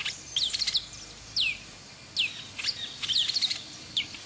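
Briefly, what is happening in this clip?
Brown-and-yellow marshbirds calling.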